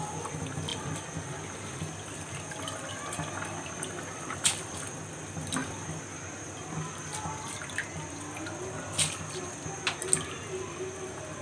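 Pan of watery chicken stock bubbling at a gentle boil, with a few sharp ticks and pops over it.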